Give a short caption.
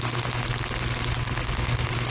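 A steady low electrical hum under dense crackling static.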